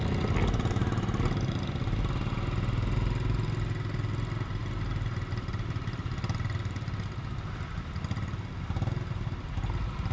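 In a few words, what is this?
motorcycle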